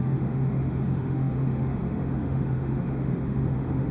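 Steady low hum with a faint hiss of background room noise.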